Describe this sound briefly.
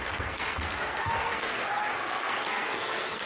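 Theatre audience applauding, many hands clapping steadily, with a few faint voices in the crowd.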